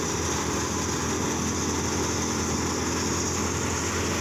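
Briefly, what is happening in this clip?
Tractor-driven wheat thresher running steadily: the tractor engine's drone together with the whirr and hiss of the thresher drum and blower as it threshes wheat.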